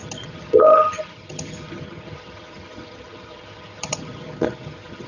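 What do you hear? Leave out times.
A few scattered computer mouse clicks and light taps while a screen share is being started.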